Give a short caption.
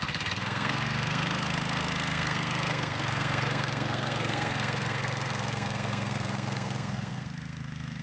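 Kirov SR-21 motor all-terrain bike's Lifan single-cylinder engine running under load as it pulls away and rides off.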